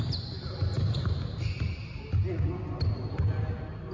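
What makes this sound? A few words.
basketball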